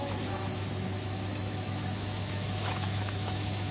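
Corn tortilla chip production machinery running steadily: a roller sheeter-cutter and conveyor give a continuous low motor hum with a thin high whine and a few faint ticks.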